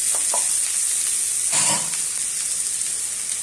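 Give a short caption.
Finely chopped onion sizzling in hot oil, tempered with cumin and asafoetida, in a frying pan: a steady high hiss.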